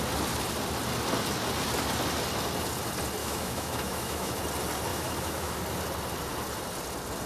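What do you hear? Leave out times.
Tractor-mounted Standard TSC-513 combine harvester with a maize cutter, running while it cuts and threshes standing maize: a loud, steady, dense machine noise.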